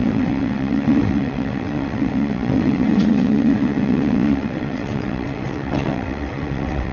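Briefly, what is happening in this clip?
Tarumi Railway diesel railcar running, heard from inside the passenger cabin.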